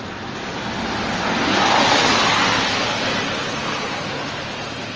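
A vehicle driving past: an even hiss of tyre and road noise that swells to a peak about one and a half seconds in and then slowly fades away.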